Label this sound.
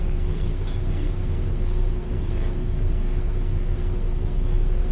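dog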